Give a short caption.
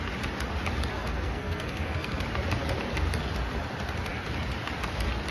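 HO scale model double-stack container train rolling past on the track: a steady rolling rumble with many quick, irregular clicks of its metal wheels on the rails.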